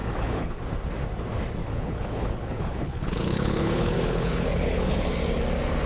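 Vespa Primavera scooter's small single-cylinder engine held at full throttle under wind and road rumble. About halfway through the engine's tone comes through clearly, a little louder and rising slowly in pitch.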